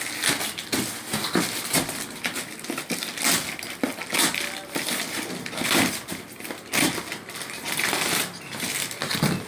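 Plastic courier mailer bag being torn open and crumpled by hand: irregular rustling and crinkling with several sharp crackles through the middle.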